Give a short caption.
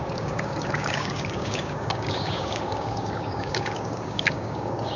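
Kayak paddle strokes in still swamp water.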